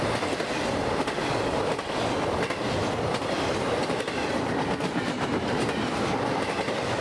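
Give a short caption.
Freight train's open-top hopper cars rolling steadily past close by: a continuous rumble of steel wheels on rail with a rapid clickety-clack as the wheels cross rail joints.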